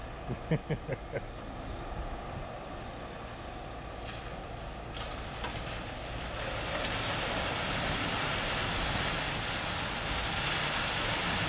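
Concrete pump truck running steadily, a constant engine rumble with the pump working. A hissing wash grows louder from about six and a half seconds in.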